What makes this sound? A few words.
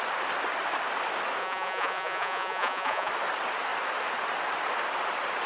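creek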